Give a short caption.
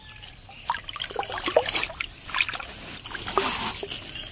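Shallow water splashing and sloshing as a hand stirs it around a large fish lying on a tarp.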